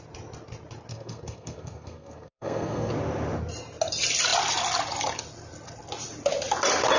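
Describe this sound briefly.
Wire whisk beating a milky liquid in a stainless steel bowl.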